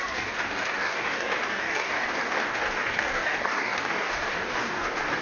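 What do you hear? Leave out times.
Audience applauding in a theatre.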